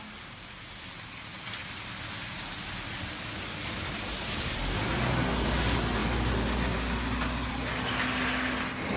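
A diesel coach coming along a wet road in the rain and passing: the hiss of tyres on wet asphalt grows louder, and the engine's low drone is strongest from about halfway through.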